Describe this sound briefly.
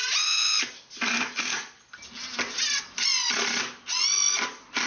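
Cordless drill-driver driving screws in short trigger bursts, its motor whine wavering in pitch and cutting off sharply after each one, about twenty times in a row.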